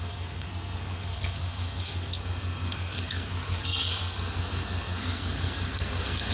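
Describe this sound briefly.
Diesel locomotive engine running in the distance with a steady, quick low throb.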